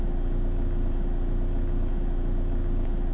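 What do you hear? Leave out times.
Steady low drone and hiss inside a stationary car.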